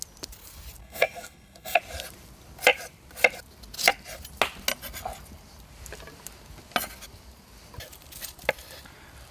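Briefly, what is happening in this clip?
Kitchen knife chopping on a wooden cutting board.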